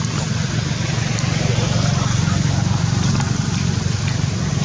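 Steady low rumble of a motor vehicle engine, swelling a little after about two seconds, over a background hiss.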